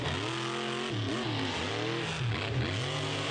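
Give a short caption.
Off-road mega truck's big high-horsepower engine revved hard again and again.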